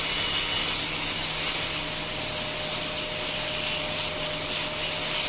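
SMD hot air rework station blowing a steady hiss of hot air from its nozzle onto a motherboard that has been fluxed, with a faint steady hum underneath.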